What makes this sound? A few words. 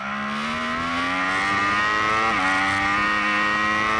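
motorcycle engine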